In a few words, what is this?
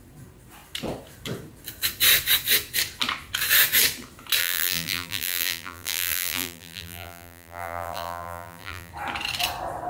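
vegetable peeler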